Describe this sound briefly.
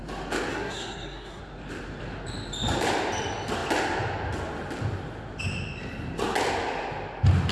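Squash rally: the ball smacking off rackets and walls in a string of sharp hits, ringing in the hard-walled court, with shoes squeaking briefly on the wooden floor. A heavy thud.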